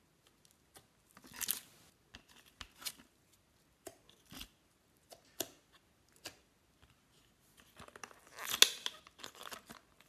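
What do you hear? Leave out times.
Slime being squished with the fingers and pulled out of a plastic tray into a glass dish.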